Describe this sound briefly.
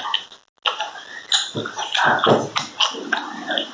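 A child chewing a soft, squishy chewy sweet with an open mouth, with a few sharp wet clicks now and then.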